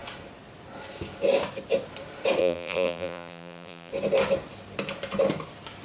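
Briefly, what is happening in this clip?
Utensil scraping and tapping against a plastic measuring jug as thick soap batter is scooped out, in a few short bursts with quiet gaps between.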